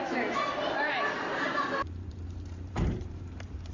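Several people talking at once in a large room, cut off abruptly; then a steady low hum and, a little over two and a half seconds in, a single loud thump of a car door being shut.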